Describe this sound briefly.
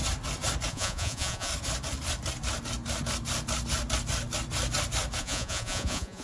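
Peeled cucumber being grated on the fine side of a stainless steel box grater.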